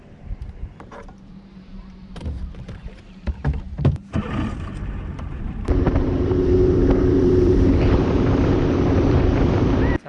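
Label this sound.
boat motor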